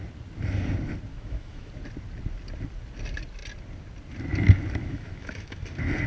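Gusting wind buffeting the microphone on an inflatable raft, rising and falling in swells, with small clicks and rustles of handling and one sharp knock a little under four and a half seconds in.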